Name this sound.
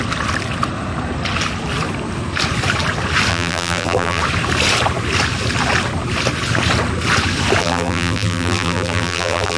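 water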